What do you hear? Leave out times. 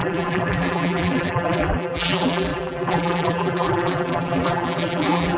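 Steady hum of machinery or ventilation.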